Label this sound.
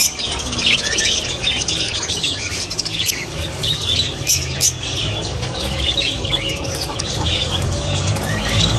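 budgerigar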